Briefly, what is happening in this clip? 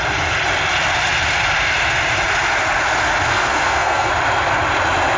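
Jet engine noise from a Boeing 747-8F freighter's four General Electric GEnx engines as it touches down and rolls out on the runway.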